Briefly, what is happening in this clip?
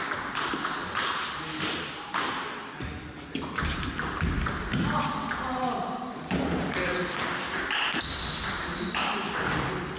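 Table tennis ball clicking off bats and the table over and over through rallies, in a hall with some echo. Voices can be heard in the background.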